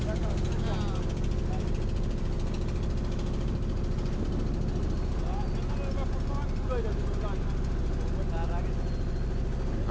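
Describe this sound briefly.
A motorboat's engine running steadily with a constant low drone, while voices talk over it.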